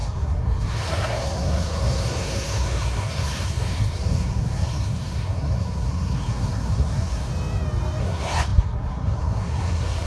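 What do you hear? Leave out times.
Small acro quadcopter's 1105 6000KV brushless motors on a 3S battery, spinning 3-inch props: a thin, buzzing whine that rises and falls in pitch with the throttle as it flies. Several brief louder surges mark punches of throttle.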